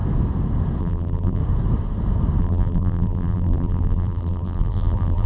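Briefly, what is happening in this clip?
Car driving along a road: steady low engine and tyre rumble.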